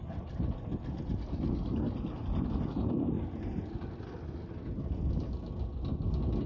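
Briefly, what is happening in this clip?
Construction machinery engine running steadily, a continuous low rumble.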